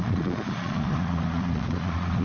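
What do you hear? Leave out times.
Kubota DC70 combine harvester running steadily under load while harvesting standing rice: an even diesel engine hum together with the noise of its cutter and threshing machinery.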